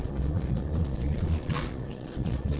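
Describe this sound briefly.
Silicone spatula mashing and stirring oily canned sardines in a plastic tub: irregular wet squishing and scraping.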